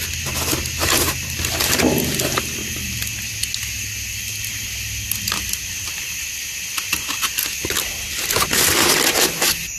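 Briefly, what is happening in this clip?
Aluminium foil crinkling and rustling in irregular bursts as a foil-wrapped fish is handled and opened, with scattered metal clinks from utensils on the pans. Insects trill steadily behind.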